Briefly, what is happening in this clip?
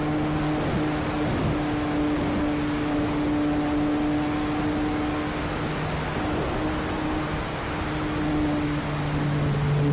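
Onboard sound of an electric RC plane in flight: the E-flite Power 160 brushless motor and propeller whine steadily under loud rushing air on the camera.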